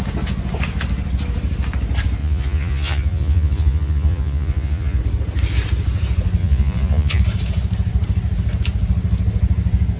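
A steady low motor hum runs throughout, with a few faint clicks and scrapes on top.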